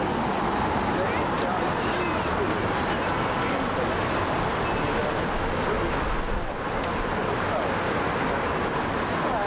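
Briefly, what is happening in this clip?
Busy city waterfront street ambience: road traffic going by with people talking around.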